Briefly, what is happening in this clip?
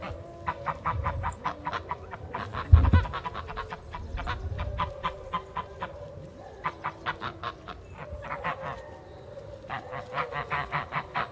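Sebastopol geese honking in quick runs of short calls.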